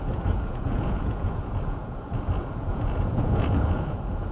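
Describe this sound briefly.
Car road noise heard from inside the cabin while driving at about 40 mph.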